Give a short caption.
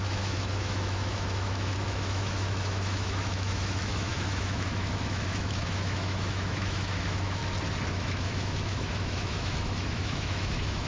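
International 1256 tractor's turbocharged diesel running steadily under load while it pulls an International 40 stalk chopper through corn stubble. An even hiss from the chopper shredding the stalks lies over the engine's low drone.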